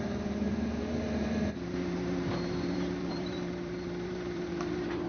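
Large truck engines running steadily at low revs close by; the engine note changes abruptly about two seconds in.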